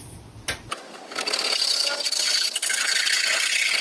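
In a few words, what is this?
glue bottle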